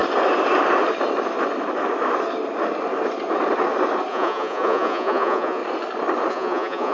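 Twin TF34 turbofan engines of an A-10 Thunderbolt II climbing away after takeoff: a steady rushing jet noise that slowly fades as the aircraft moves off.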